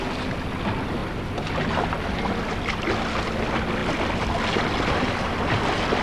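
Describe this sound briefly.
Wind buffeting the microphone and choppy lake water splashing around a boat on open water, with a steady low drone underneath that shifts in pitch a couple of times.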